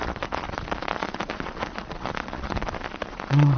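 Falling snow pattering steadily close by: a dense, irregular fine ticking like light rain. A man's voice gives a short hum near the end.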